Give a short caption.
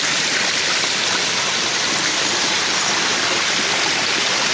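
Mountain stream flowing steadily, a continuous even babble of running water.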